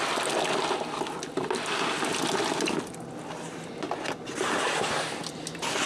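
Diced red-skin potatoes sliding off a flexible plastic cutting mat and splashing into a pot of creamy liquid, in two bouts of plops and splashes with a short lull between.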